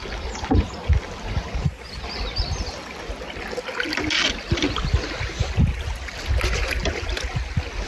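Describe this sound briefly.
Canoe paddling: occasional splashes and drips from paddle strokes and water on the hull.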